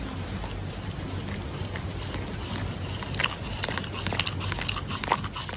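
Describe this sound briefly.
A dog chewing and tearing at a paper tissue held in its paws.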